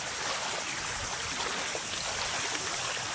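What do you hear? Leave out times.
Steady high-pitched insect chorus over a wash of outdoor background noise.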